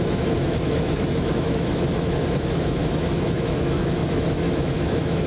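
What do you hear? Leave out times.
Steady cabin noise inside a McDonnell Douglas MD-90 airliner in flight: the drone of its rear-mounted IAE V2500 turbofan engines and rushing airflow, with a few steady hum tones running under it.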